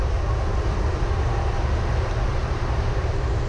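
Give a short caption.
Diesel-electric locomotive engine idling with a steady, deep rumble.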